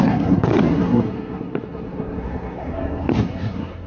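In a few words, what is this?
fireworks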